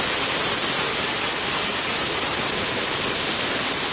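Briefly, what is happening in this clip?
Loud, steady roar of torrential rain and fast-rushing floodwater surging through a street.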